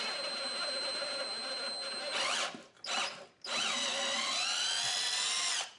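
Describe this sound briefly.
Electric drill with a 25/64 in bit boring dry into the soft cast aluminium of an intake manifold, enlarging a stripped threaded hole to take a Heli-Coil insert. The motor whines steadily.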